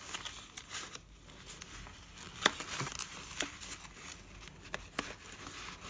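Paper pages of a handmade journal rustling and crinkling as they are handled and pushed into place, with a few sharp clicks, the loudest nearly two and a half seconds in.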